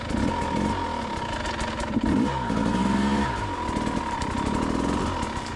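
Husqvarna dirt bike engine running at low trail speed, the throttle blipped so the revs rise and fall, most clearly about two seconds in and again around three seconds. A steady high whine runs underneath.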